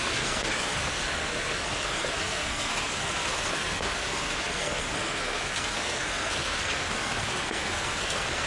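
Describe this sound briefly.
Steady rain: an even hiss with occasional louder drops ticking.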